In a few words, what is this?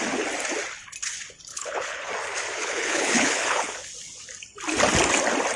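water splashing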